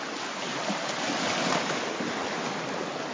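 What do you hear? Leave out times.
Small waves breaking and washing up a sandy beach in the shallows.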